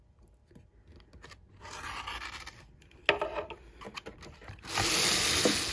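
Rotary cutter blade slicing through quilting fabric along an acrylic ruler on a cutting mat, trimming the dog ears off a pieced block: three scraping cuts, the last one, about a second long near the end, the loudest.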